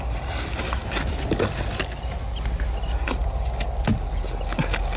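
Long-handled digging tool striking and prying into hard, dry cracked mud: a series of separate thuds, the loudest about four seconds in.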